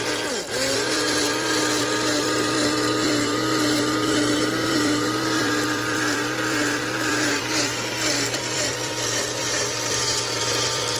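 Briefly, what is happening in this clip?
Mainstays personal blender's motor running steadily, chopping pomegranate in the cup.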